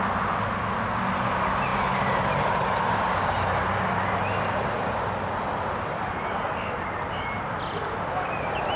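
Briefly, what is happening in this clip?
Outdoor background noise.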